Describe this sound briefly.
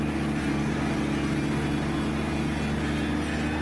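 Zero-turn riding mower's engine running steadily as the mower drives.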